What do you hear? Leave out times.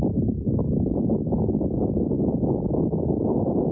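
Heavy surf breaking: a loud, deep, steady rumble of crashing water.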